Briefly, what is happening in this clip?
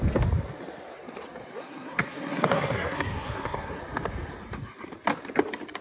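Skateboard wheels rolling over concrete in two long stretches.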